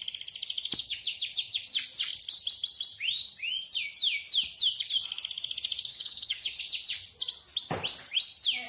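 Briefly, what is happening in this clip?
Domestic canary singing continuously: long, fast trills of rapid downward-sweeping high notes.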